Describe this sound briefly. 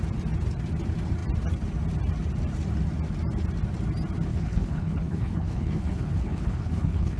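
Steady low rumble of engine and road noise from a vehicle driving along, heard from inside the cabin.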